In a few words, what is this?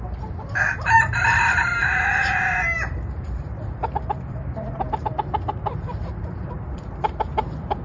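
chicken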